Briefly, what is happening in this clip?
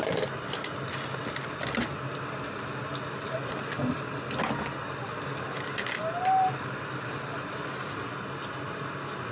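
Wood fire crackling over a steady hiss.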